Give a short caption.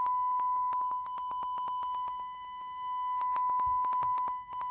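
A steady 1,000 Hz test tone played through a single 6.5-inch car woofer driven by a head unit turned all the way up.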